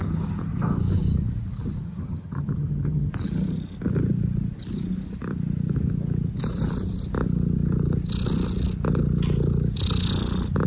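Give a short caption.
Long-haired tuxedo cat purring close up.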